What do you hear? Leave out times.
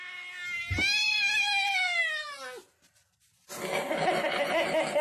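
A domestic cat yowling.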